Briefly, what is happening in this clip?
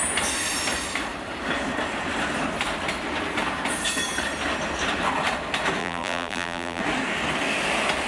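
A freight train of bogie hopper wagons rolling past close by, wheels clattering over the rail joints with a steady high-pitched wheel squeal.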